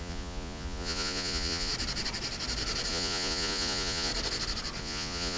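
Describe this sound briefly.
Coloured pencil shading on paper.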